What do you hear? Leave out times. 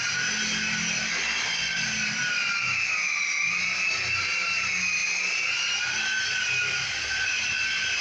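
Corded electric polisher with a round pad running against a plastered wall, polishing a burnished-cement finish. The motor gives a steady high whine whose pitch drifts slowly up and down as the pad is pressed and moved.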